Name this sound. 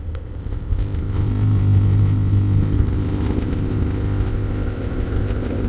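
motorcycle engine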